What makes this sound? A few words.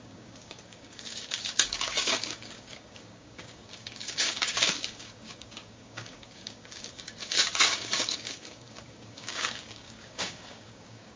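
foil wrapper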